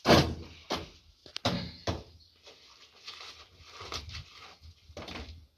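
Several knocks and thuds, the loudest about a third of a second in, with scraping and rustling in between, as a PVC conduit and its elbow bend are handled and pushed into place at the base of a wall.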